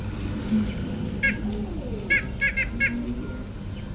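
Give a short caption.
Recorded birdsong played through a laptop's speakers.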